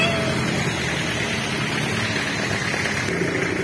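A steady low hum with hiss, and a brief faint rising call with a few overtones right at the start.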